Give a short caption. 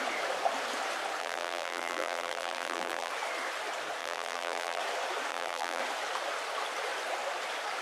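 A shallow river running over a shingle bed, with a steady, continuous rush of flowing water.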